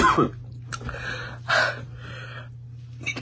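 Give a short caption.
A young man coughing in a run of short, separate coughs.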